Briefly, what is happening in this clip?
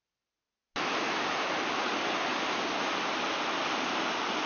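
Steady rushing of a shallow mountain river running over rocks and stones.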